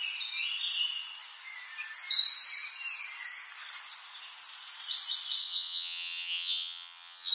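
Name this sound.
bird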